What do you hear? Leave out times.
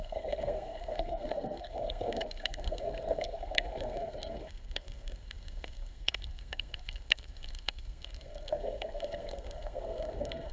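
Muffled underwater water noise, a steady rushing with scattered faint crackling clicks.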